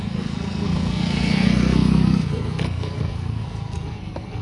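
Motor vehicle engine running, swelling to its loudest about two seconds in and then easing off.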